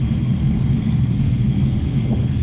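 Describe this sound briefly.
Airliner cabin noise on the descent to landing: a steady low rumble of engines and airflow, heard from a window seat, with a faint high whine.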